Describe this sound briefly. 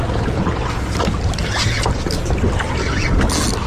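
Small boat on open water: water splashing and slapping against the hull in irregular strokes over a steady low rumble, with wind on the microphone.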